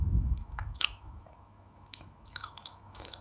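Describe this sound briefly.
Chalk being crunched and chewed close to a clip-on microphone: scattered crisp crunches.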